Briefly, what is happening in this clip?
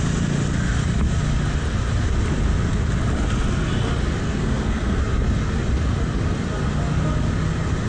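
Bicycle ride on a city road: an uneven wind rumble on the camera's microphone with road traffic noise around.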